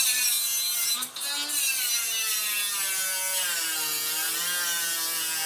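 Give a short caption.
Handheld power tool with a cutting disc cutting into the microwave's metal casing, its whine wavering in pitch as the disc bites.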